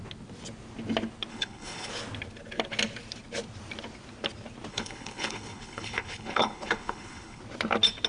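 Scattered small metallic clicks and clinks as a new diesel fuel injector and its seal plate are handled and worked into the injector bore of an Audi 3.0 TDI engine. The sharpest knocks come as a pair about two-thirds of the way in and once more near the end.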